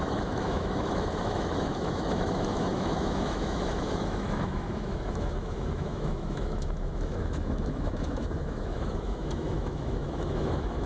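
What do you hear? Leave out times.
Steady road and wind noise from a car driving on a gravel road, heard from inside the car.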